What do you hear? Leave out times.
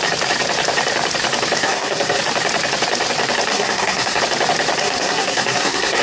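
A 14 mm end mill taking a light side cut in a metal block, with the machine running steadily.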